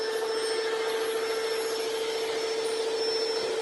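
Steam-bending heating gear running: a steady hum with one constant whine over a rushing noise, as the steamer comes up to temperature and a heat gun warms the bending mold.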